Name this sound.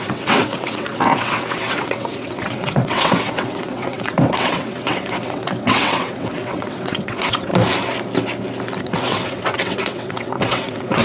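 batter mixing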